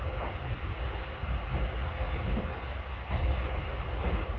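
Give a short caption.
Steady low rumble of a passenger train, with a few faint clanks.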